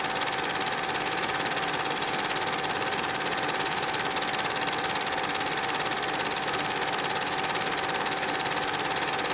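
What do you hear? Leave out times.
Steady mechanical whirr and clatter with a constant high whine, unchanging throughout.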